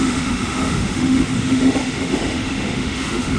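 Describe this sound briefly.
Passenger train coaches rolling past on the rails.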